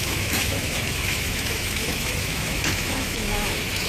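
Pork patties and chicken sizzling on a flat-top griddle, a steady hiss, with a sharp click a little before three seconds in.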